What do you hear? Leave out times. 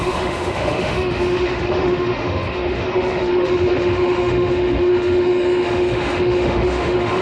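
Seibu 2000 series electric train running: a steady rumble of wheels on rails under a motor and gear whine whose pitch rises slowly as the train gathers speed.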